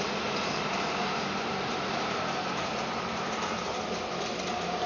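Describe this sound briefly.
Athens Metro Line 1 electric train running, heard from inside the carriage: a steady rumble of wheels on rail and running gear.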